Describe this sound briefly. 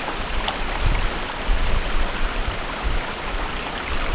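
Shallow rocky creek babbling and trickling over stones in a steady, even rush.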